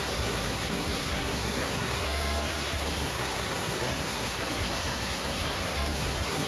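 Waterfall cascading down stepped rock ledges: a steady, even rush of falling water.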